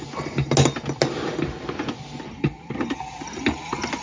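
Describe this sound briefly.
Electric-motor-driven air-cylinder mechanism of a DIY milker running inside a closed plastic toolbox, its speed set by an adjustable power supply. It starts slow with sparse clicks.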